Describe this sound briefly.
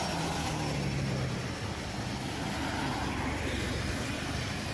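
Road traffic on a city street: a steady low rumble.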